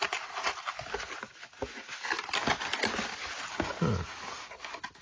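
Die-cut card box blanks being folded and handled by hand: rustling, creasing and scraping of card, a run of short crackles.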